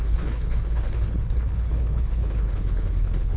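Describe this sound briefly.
Open-top double-decker bus on the move: a steady, heavy low rumble of engine and road noise, with wind buffeting the microphone on the open upper deck.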